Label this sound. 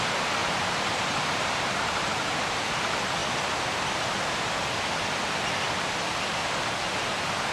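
birds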